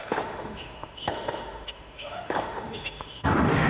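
Four sharp knocks of tennis balls being hit or bouncing, spaced about half a second to a second apart. About three and a half seconds in, a steady hiss of court ambience comes in.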